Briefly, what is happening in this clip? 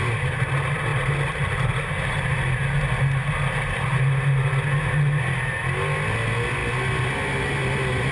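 Dirt Modified race car's V8 engine running hard at racing speed, heard from inside the cockpit.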